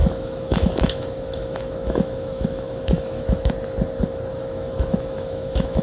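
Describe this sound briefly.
Soft, irregular taps of fingers typing on a phone's touchscreen, picked up through the phone's own microphone over a steady faint hum. The taps come thick and fast.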